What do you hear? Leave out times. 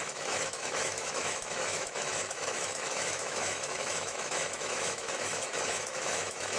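Trezo 1000 Turbo automatic piston-type cigarette-tube filling machine running at its top speed of about 120 cigarettes a minute: a fast, steady mechanical clatter.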